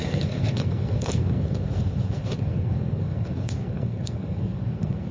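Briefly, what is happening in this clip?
Thin sticks and twigs being laid by hand over a small flame: rustling with several sharp clicks and snaps.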